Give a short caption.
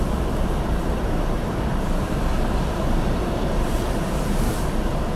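Low steady rumble of a car idling in stationary traffic, heard from inside the car.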